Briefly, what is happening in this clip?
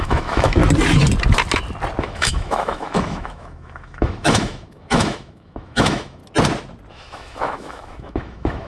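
A shot-timer start beep.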